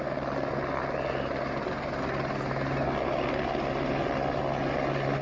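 Helicopter rotor chop with a steady engine hum, held at an even level, cutting off suddenly near the end.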